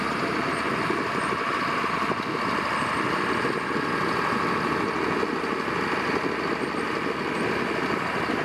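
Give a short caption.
John Deere diesel tractor engine running steadily while pulling a corn planter across the field.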